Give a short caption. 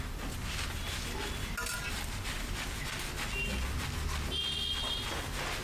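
Hands scrubbing shampoo lather into wet hair: soft, squishy rubbing with a fine crackle of foam bubbles.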